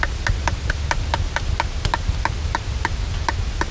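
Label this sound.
ticking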